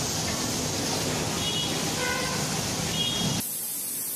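Pressure-washer lance spraying a jet of water against a car's side panel, a steady hiss of spray. It stops abruptly about three and a half seconds in, leaving a much quieter background.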